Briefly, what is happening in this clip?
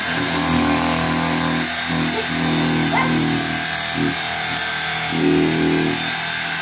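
Corded handheld electric cutter running steadily as its blade cuts through a foam gun-case insert.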